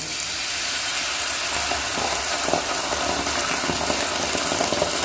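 Sliced onions frying in hot oil in a non-stick pan, giving a steady sizzle that grows a little louder about half a second in.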